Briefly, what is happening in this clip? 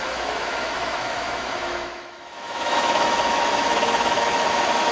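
Metal lathe running with its chuck spinning, a steady mechanical noise with a machine whine.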